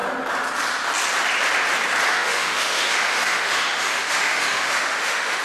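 Audience applauding steadily.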